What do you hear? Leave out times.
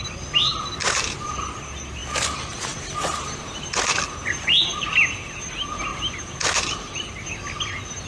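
Hillside ambience.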